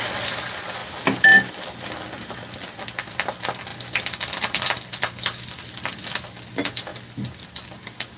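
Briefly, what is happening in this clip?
Egg-battered angelica tree shoot (dureup) laid into hot oil in a frying pan.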